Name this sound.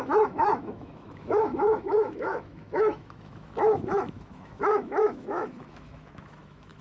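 dog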